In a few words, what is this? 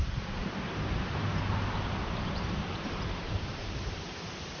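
background noise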